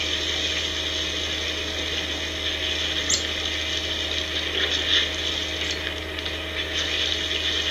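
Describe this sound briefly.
Steady hiss with a few scattered clicks.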